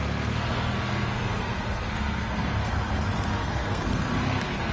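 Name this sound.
tractor engine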